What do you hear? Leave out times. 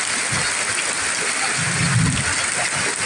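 Steady rain falling on banana leaves, an even hiss.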